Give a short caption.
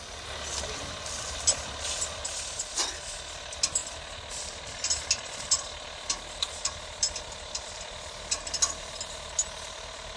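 Yanmar AW82 combine harvester's diesel engine running steadily as the tracked machine drives slowly forward, with scattered short sharp clicks and knocks throughout.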